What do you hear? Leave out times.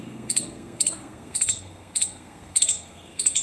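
Northern palm squirrel (five-striped palm squirrel) calling.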